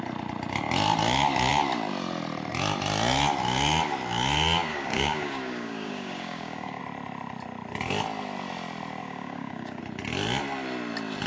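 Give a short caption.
Two-stroke chainsaw cutting a squared log lengthwise into lumber.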